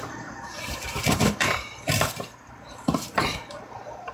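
Frozen watermelon chunks being pressed and packed by hand into a plastic blender jar, knocking against each other and the jar walls: several separate, irregular knocks and clunks.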